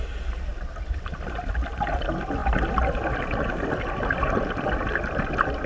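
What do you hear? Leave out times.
Muffled underwater water noise picked up through a GoPro's waterproof housing: a steady rushing and gurgling with a low rumble.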